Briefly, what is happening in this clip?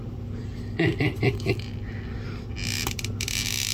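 Hands handling a plastic action figure: two spells of scraping and rustling.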